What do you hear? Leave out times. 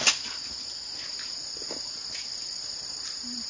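Insects chirring steadily in two high, even bands, like a cricket chorus.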